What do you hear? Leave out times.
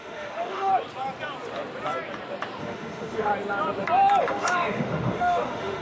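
Distant, unclear voices calling out across an outdoor soccer pitch during a stoppage in play.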